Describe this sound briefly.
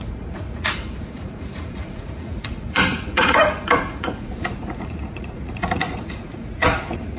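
Small screwdriver turning screws out of a metal chassis and circuit board, with irregular sharp clicks, short scrapes and light metallic clinks of screws and parts being handled.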